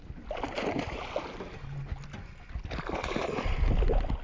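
A hooked bass splashing and thrashing at the water's surface beside the boat during the fight, loudest about three and a half seconds in.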